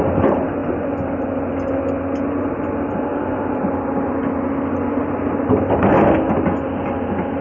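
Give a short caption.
Hyundai R220-9SH hydraulic excavator's diesel engine running steadily under load as it digs, with three louder knocks from the bucket working the soil.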